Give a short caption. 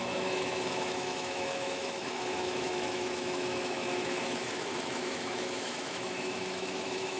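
Sanyo SC-A7AX 1200 W bagged upright vacuum cleaner running at maximum motor speed, pushed back and forth over carpet as it picks up scattered rice and porridge oats.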